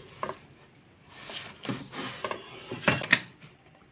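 Air-fryer basket being handled and slid back into the fryer: a series of light plastic knocks and clunks, with some rustling in between and a louder pair of clunks near the end.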